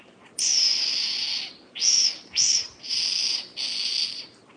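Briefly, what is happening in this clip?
A person calling a cat with mouth noises.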